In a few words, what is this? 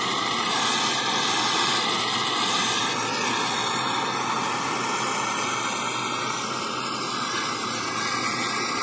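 gas torch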